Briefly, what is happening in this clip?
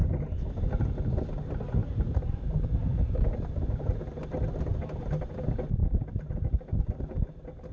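A CGS Hawk ultralight airplane pushed along by hand with its engine off: the wheels rumble over the ground and the tube airframe rattles and knocks, felt through the tail boom.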